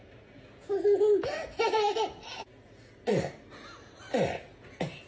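Laughter with a small child's high-pitched voice: a stretch of high vocalizing about half a second in, then three short laughs that fall in pitch.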